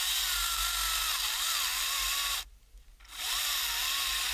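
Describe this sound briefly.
Makita battery-powered chainsaw cutting through a tree trunk, its motor whine wavering in pitch as the chain loads up in the wood. The whine breaks off briefly several times.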